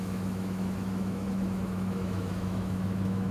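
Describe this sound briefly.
Hydraulic excavator's diesel engine running at a steady speed, heard from inside the operator's cab.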